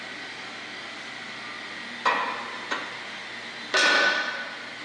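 Metal weight plates clanking together as they are handled at a weight machine. There is a sharp clank a little over two seconds in, a lighter one just after it, and the loudest clank about four seconds in, which rings briefly.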